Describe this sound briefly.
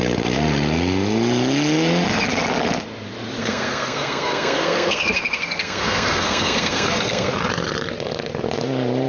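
Mitsubishi Lancer Evo IX rally car's turbocharged four-cylinder engine revving hard, climbing and dropping in steps through gear changes.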